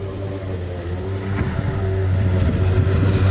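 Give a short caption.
Walk-behind lawn mower engine running steadily, its pitch wavering as it works.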